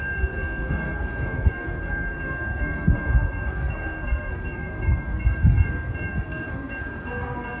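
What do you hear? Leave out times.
Railway level-crossing warning bells ringing steadily in an even, quick rhythm, the signal that a train is approaching.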